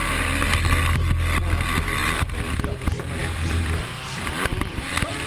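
Motocross bike engine running hard under a helmet camera, its revs rising and falling, with heavy wind rush.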